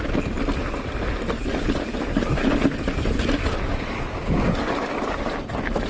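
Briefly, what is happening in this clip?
Mountain bike rolling over a rocky dirt trail: wind rushing over the camera microphone along with steady tyre noise and the constant small rattles and knocks of the bike over stones.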